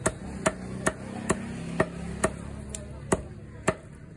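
Meat cleaver chopping chicken pieces on a wooden log chopping block: sharp, evenly spaced strokes about two a second.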